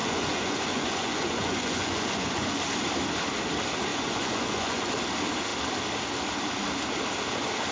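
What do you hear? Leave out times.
Water spilling over a fish-ladder weir and churning into the pool below: a steady rush of falling water.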